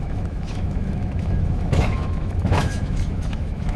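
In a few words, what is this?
tram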